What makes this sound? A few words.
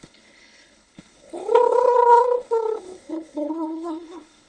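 vocalization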